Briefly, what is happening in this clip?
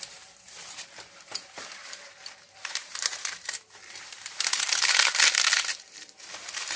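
Crackling rustle of freshly pulled radish leaves and stalks being handled and cut, with scattered sharp clicks.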